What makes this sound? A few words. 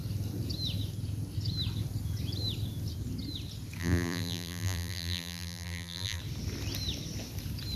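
bird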